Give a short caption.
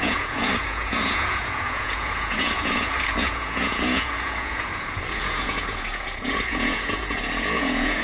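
Enduro dirt bike engine revving up and down continuously on rough ground, heard through a helmet-mounted camera with a low wind rumble. There are a few sharp knocks.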